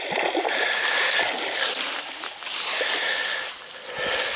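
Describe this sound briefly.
A hooked trout being played on a fly rod, splashing and sloshing at the surface in irregular bursts, with the fly line handled and stripped in by hand.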